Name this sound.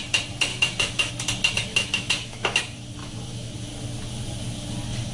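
griddle cooking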